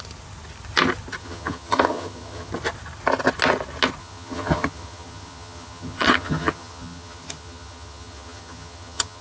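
Chinchilla gnawing and crunching a peanut held in its front paws: a string of sharp, irregular crunches and clicks, the loudest a little over half a second in, around three and a half seconds in and around six seconds in, with quieter nibbling between.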